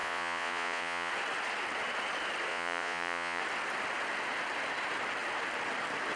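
Large audience applauding, a dense, steady clatter of many hands.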